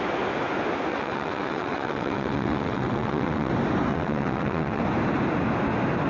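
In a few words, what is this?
ocean surf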